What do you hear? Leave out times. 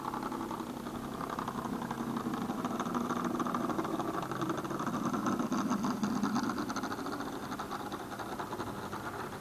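OO gauge model diesel locomotive running on the track: a steady electric-motor hum with wheel noise on the rails.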